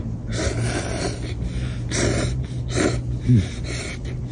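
A man slurping instant ramen noodles: several short, noisy slurps, then a brief low grunt about three and a half seconds in.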